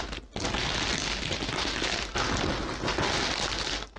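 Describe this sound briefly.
A plastic packaging bag being crinkled and crumpled by hand as it is unwrapped.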